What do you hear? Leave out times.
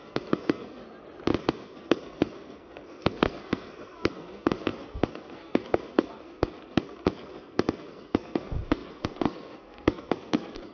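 Fireworks display.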